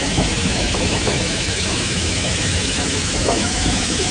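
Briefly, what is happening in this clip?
BR Standard Class 4MT steam locomotive hissing steadily as it lets off steam.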